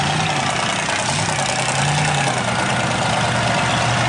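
Big mega mud truck engines running steadily, the pitch rising and falling slightly as the throttle is worked.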